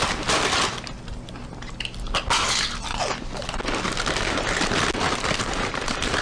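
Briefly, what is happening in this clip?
Loud close-up crunching and chewing of ridged Ruffles potato chips, bite after bite in bursts with short pauses between.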